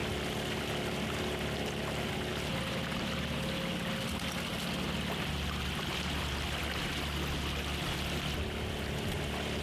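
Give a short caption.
Small outboard motor on a wooden fishing boat running steadily under way.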